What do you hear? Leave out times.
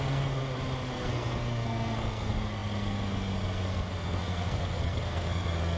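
Kawasaki ZX-6R's inline-four engine running at low revs on a slow ride, heard from a camera mounted on the bike.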